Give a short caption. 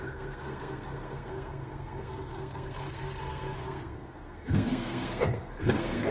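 AnaJet mPower direct-to-garment inkjet printer printing a T-shirt.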